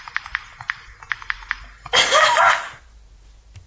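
A string of light, irregular clicks, then about two seconds in a short, loud burst from a person's voice.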